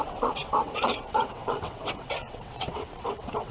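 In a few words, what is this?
dog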